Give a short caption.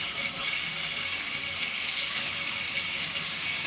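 Vertical band saw cutting through a stack of corrugated cardboard air-cooler pads, a steady hissing rasp.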